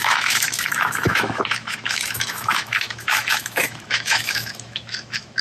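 A rake scraping and dragging through loose gravel and river rock: a quick run of crunching, clattering strokes that thin out over the last couple of seconds.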